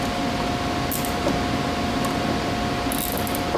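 Plastic cable tie being pulled tight around rubber fuel hoses, giving a few short plastic clicks and a quick run of ratchet clicks near the end, over a steady hum of room noise.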